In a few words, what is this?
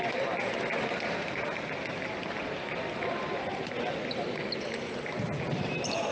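table tennis ball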